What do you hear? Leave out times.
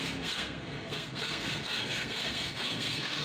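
Hand saw cutting wood.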